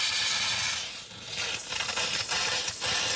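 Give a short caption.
Loud tool work on plumbing.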